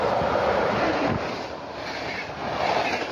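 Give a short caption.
Locomotive-hauled passenger train passing at speed on the near track.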